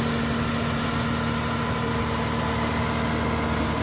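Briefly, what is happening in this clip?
Caterpillar 140G motor grader's diesel engine running steadily while the grader pushes gravel with its blade.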